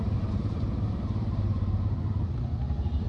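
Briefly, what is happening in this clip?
Small engine of an auto-rickshaw running steadily with a low, pulsing rumble, heard from inside its open cab.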